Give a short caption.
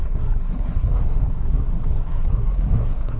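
Toyota FJ Cruiser driving along a dirt forest road, heard from inside the cabin: a steady low rumble of engine and tyres on the dirt, with scattered small clicks and knocks.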